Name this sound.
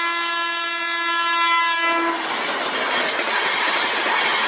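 train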